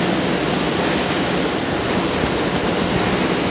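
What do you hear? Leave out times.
Automated oil filter production machinery.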